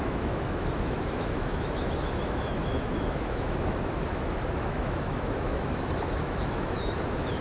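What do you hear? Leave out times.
Steady outdoor background hiss with faint, brief bird chirps a few times.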